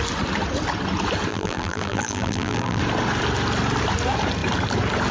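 Pool water sloshing and lapping as a swimmer makes freestyle arm strokes and turns his head to breathe, with scattered small splashes and drips.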